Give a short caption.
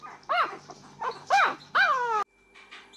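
A litter of one-week-old Shar Pei puppies squeaking and whimpering in many short, high cries, often several in quick succession.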